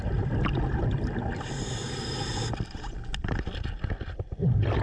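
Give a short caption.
Underwater sound picked up through a camera housing: low rumbling water movement and handling noise as the diver moves with the speared fish, broken by a few short hissing bursts.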